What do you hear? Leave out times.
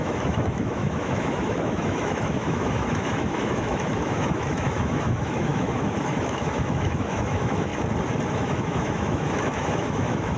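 Steady rush of wind and road noise from a motorcycle under way.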